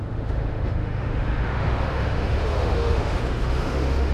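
Motorcycle engine running at a steady cruise while riding, with wind rushing over the microphone; the rushing noise swells about two seconds in.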